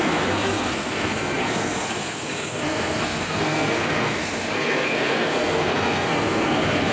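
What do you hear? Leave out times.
Double-stack container well cars of a freight train rolling slowly past on the rails. There is a steady rumble and rattle of steel wheels on rail, with occasional clacks.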